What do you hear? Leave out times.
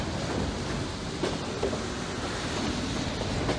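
Freight train of autorack cars rolling past close by: a steady rumble of steel wheels on rail, with scattered sharp clacks and clicks all the way through.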